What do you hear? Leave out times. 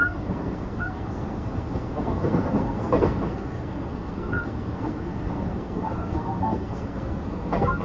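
Running noise of a JR West 225 series 0 electric train (Toyo IGBT inverter car) heard inside the passenger car under way: a steady rumble of wheels on rail.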